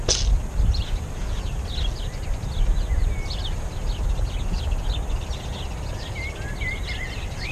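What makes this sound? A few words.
bird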